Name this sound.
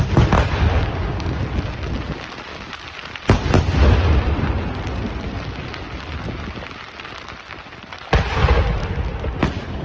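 fireworks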